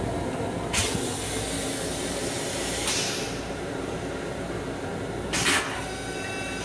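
Stainless-steel toilet in an M7 railcar restroom flushing: a short, loud whoosh about five and a half seconds in as the bowl empties, followed by a few faint steady tones. Two briefer hisses come earlier, over the steady hum of the moving train car.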